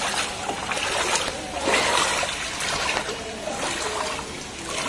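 Legs wading through floodwater on a street, with a water swish and splash at each step, coming roughly every half second to a second.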